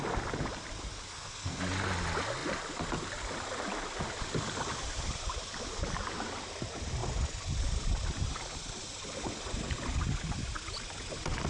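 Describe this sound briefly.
River water rushing and lapping around a small kayak drifting down a current, with uneven louder surges and splashes.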